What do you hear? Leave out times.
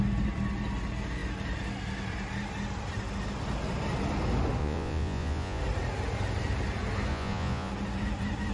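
Honda Hornet 600 (PC34) inline-four engine running just after start-up: blipped repeatedly.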